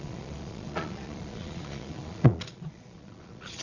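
Handling noise on a handheld microphone: a light click about a second in, then one sharp knock about two and a half seconds in, with a few faint clicks near the end over a low steady background noise.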